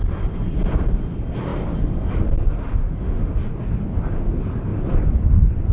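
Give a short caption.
Jet engines of a Boeing 737 airliner climbing away after takeoff: a loud steady rumble with irregular crackling. The upper hiss slowly thins as the plane draws away.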